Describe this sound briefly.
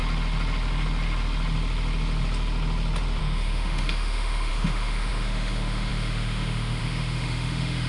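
Kubota U10 mini excavator's diesel engine running steadily.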